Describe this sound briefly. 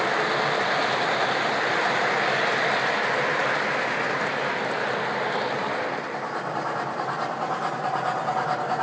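Three-rail O gauge model trains running on the layout's track.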